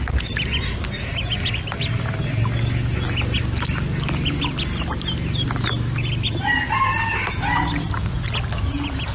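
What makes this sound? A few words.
duckling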